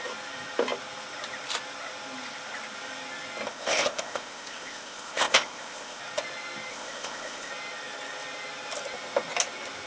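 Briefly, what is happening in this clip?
Plywood cabinet panels knocked and handled with scattered sharp wooden knocks and clicks.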